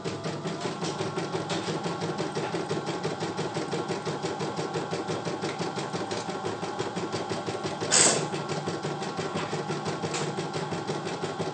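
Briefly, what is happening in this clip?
CNY E900 computerized embroidery machine stitching a design, its needle running in a rapid, even rhythm.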